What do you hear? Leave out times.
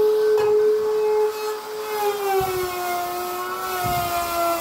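A power tool's electric motor whining steadily at a high pitch.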